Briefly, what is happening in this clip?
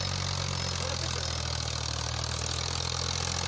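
Fiat 480 tractor's three-cylinder diesel engine running steadily under load while pulling a heavily loaded trolley uphill.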